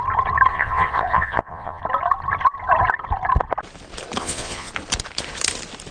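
Stream water heard through an underwater camera: a dull, muffled gurgling with no high end. About three and a half seconds in it cuts to open air, with dry twigs and brush crackling and snapping underfoot.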